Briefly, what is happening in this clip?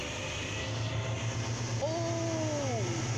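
Speedboat engine running steadily at cruising speed, a low drone over rushing wind and water, growing slightly louder.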